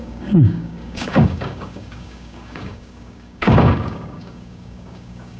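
An interior door opened with a sharp thunk, then slammed shut with a loud bang nearly four seconds in.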